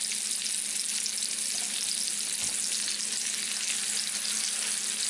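Seasoned chicken breasts frying in hot fat in a cast-iron skillet: a steady, crackling sizzle.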